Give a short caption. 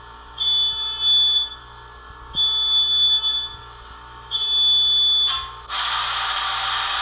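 Sound decoder of an N scale Broadway Limited SD70ACe with Paragon3 sound, playing diesel locomotive sounds through its tiny onboard speaker.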